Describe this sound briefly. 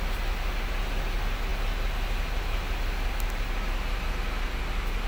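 Steady low rumble of a bus's idling diesel engine heard from inside the cabin.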